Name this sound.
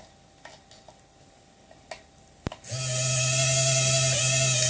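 electric motor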